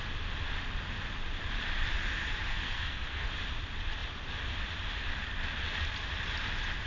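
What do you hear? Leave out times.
Wind buffeting the microphone of a camera riding on a bicycle at speed, a dense low rumble with a steady higher hiss above it that swells and eases.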